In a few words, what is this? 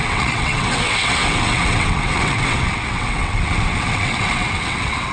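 scooter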